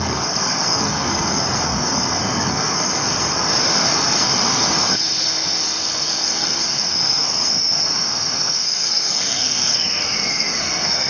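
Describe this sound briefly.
Rolls-Royce Viper 535 turbojet running loud with a strong high whine.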